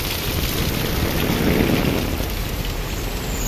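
Heavy rain falling on a flooded street and pavement, a steady hiss of downpour.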